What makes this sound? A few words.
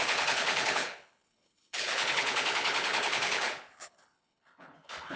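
stapler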